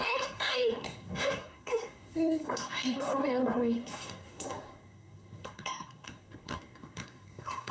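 A child's voice talking in the first half, then a few light clicks and taps as a drink bottle, its cap and a glass are handled on a table.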